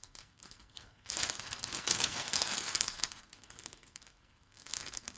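Clear plastic cellophane packaging crinkling as it is handled, in two spells: a long one of about two seconds, then another starting near the end.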